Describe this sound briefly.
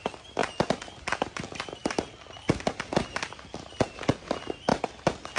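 Many fireworks and firecrackers going off all around at once.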